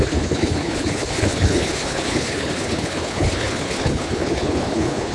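Wind buffeting the microphone over the steady rush of surf breaking on coastal rocks.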